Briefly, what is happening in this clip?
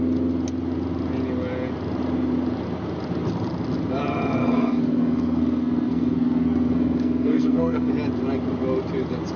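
Engine and exhaust of a 1983 VW Rabbit GTI heard from inside the cabin while driving.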